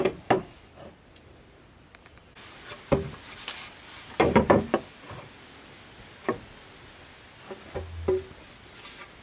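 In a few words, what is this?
bamboo poles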